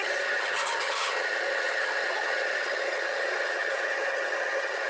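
Screw flight cold rolling machine running with a steady hum, with a brief metallic clatter about a second in.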